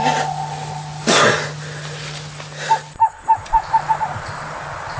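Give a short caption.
Owl calls over a faint forest ambience.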